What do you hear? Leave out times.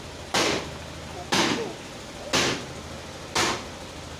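Rope-hung cloth baby swing swinging.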